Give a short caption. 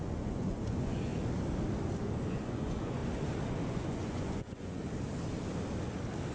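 Waves breaking on a rocky shore in a rough sea, mixed with wind buffeting the microphone.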